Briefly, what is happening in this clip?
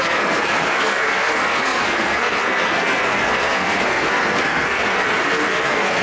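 Audience applauding steadily.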